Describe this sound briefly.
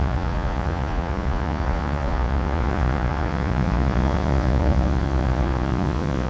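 Street traffic: a steady wash of vehicles passing by.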